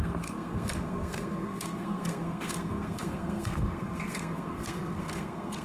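Long-handled hedge shears snipping through a bush's leafy stems in a steady rhythm of about two crisp snips a second.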